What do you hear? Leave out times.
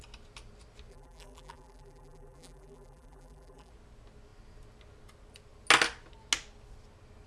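Plastic retaining clips of a Samsung laptop's screen bezel snapping loose as the bezel is pried off by hand.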